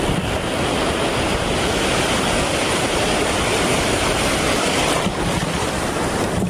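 Ocean surf breaking and washing around the rocks at close range, a steady loud rush, with wind buffeting the microphone; a wave splashes up over the camera near the end.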